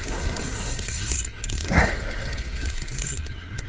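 Spinning reel being cranked, winding in line with a hooked fish on, a steady whir with fine clicks. There is one short louder sound about two seconds in.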